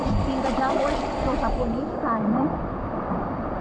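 River water rushing steadily around a bamboo raft, with faint voices talking over it for the first couple of seconds.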